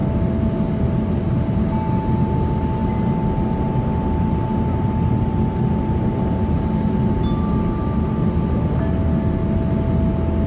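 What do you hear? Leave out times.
Steady low rumble of outdoor city background noise.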